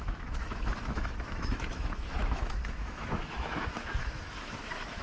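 Mountain bike rolling down a rough dirt trail: tyres crunching over dirt and rocks, with a steady clatter of small knocks from the bike, and wind rumbling on the helmet-camera microphone.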